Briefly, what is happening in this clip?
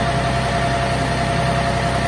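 John Deere 3038E compact tractor's three-cylinder diesel engine running steadily at idle, with a few sharp metal clanks as the loader works the plow blade's mount.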